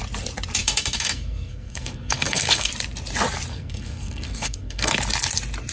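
Bead-filled slime being stretched, folded and squeezed by hand, giving several runs of rapid popping clicks with quieter squishing between.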